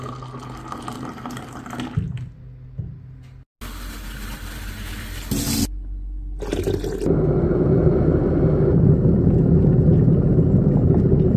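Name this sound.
water tap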